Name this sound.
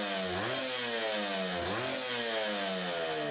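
motorcycle engine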